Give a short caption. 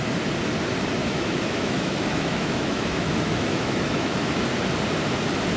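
Steady rushing of ocean surf breaking on a beach, an even noise with no single wave standing out.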